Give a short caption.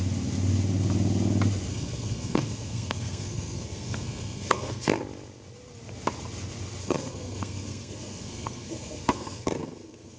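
Tennis ball struck with a racket and rebounding off a practice wall and concrete court.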